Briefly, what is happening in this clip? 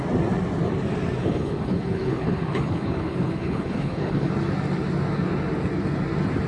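Self-propelled sugar beet harvester running at a beet clamp: a steady heavy diesel engine hum with rattling and a few sharp knocks from the machinery.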